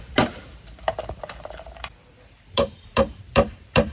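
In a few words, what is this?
knocking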